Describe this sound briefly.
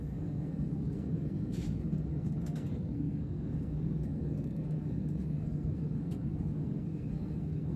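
Steady low hum and rumble of an airliner's jet engines heard from inside the cabin as the plane taxis, holding an even level with no spool-up.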